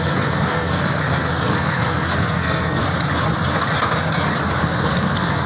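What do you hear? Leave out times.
Massey Ferguson 9500 tractor running under load, driving a small square baler as it picks up and compresses straw into bales, a steady mechanical noise.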